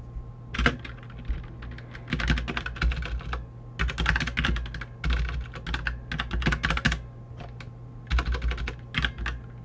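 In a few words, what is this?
computer keyboard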